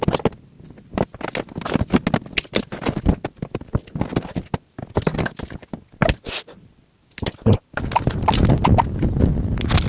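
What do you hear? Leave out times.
Scattered clicks, knocks and rustles of hands handling an air conditioner's plastic casing and parts.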